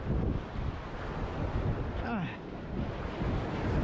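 Sea waves washing onto a rocky shore in rough water, with strong wind buffeting the microphone as a constant low rumble. A brief voice sound comes a little after two seconds in.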